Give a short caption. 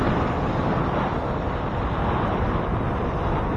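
Wind buffeting the microphone while riding a bicycle: a steady low rumble of noise that swells and eases slightly.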